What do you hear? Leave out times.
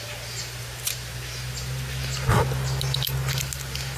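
Small metal clicks and scrapes as a peanut-style capsule lighter is opened and struck alight.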